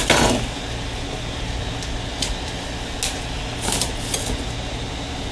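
Handling noises of a steel rod, ruler and marker on a workbench: a sharp knock near the start, then a few light clicks, over a steady low hum.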